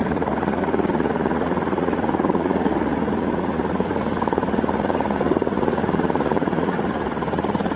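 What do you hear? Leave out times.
Steady engine noise, loud and unbroken.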